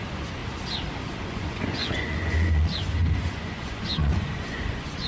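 A bird repeats a short, falling chirp about once a second. Under it come low bumps and rustling, loudest about three and four seconds in.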